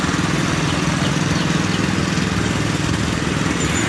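Motorcycle engine running at a steady, rapid beat as the bike rounds a hairpin bend, a little quieter in the second half.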